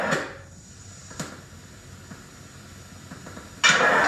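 A break in the recording: the stage sound cuts off soon after the start, leaving faint hiss with two sharp clicks, and loud sound comes back suddenly near the end.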